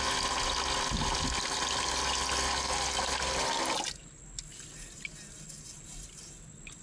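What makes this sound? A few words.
water tap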